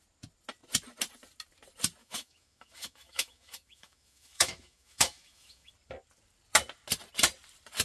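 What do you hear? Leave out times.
Irregular sharp clicks, taps and knocks of hard objects being handled.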